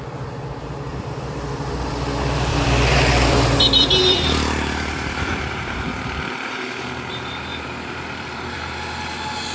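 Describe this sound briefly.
Motor traffic passing close on a two-lane road, with horns sounding.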